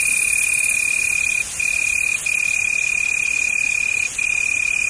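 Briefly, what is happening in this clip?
Crickets trilling faintly.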